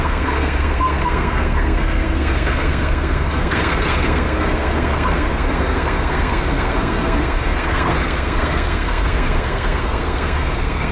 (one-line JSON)
{"title": "Taichung Station, Taichung City - In the station platform", "date": "2013-10-08 11:34:00", "description": "In the station platform, Railway Construction, Station broadcast messages, Train stops, Zoom H4n+ Soundman OKM II", "latitude": "24.14", "longitude": "120.69", "altitude": "81", "timezone": "Asia/Taipei"}